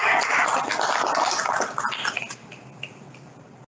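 A small group applauding by hand, the clapping thinning out and fading away about two and a half seconds in.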